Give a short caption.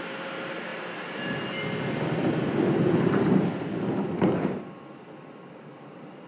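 Cabin sound aboard a Fukuoka City Subway 2000 series train car: a steady rush with a few faint short tones.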